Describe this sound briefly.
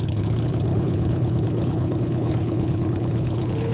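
Harley-Davidson V-Rod Destroyer drag bikes' V-twin engines at full throttle down the strip, their pitch sweeping down and up again.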